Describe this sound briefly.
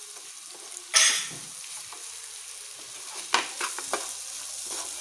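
Wooden spatula stirring diced beetroot in hot oil and spices in a frying pan, with repeated scrapes against the pan over a steady sizzle.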